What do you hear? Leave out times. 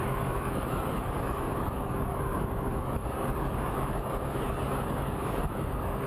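Onboard sound of a Multiplex Easy Star RC plane in flight: the electric motor and pusher propeller whine under heavy wind rush, the whine's pitch rising and falling.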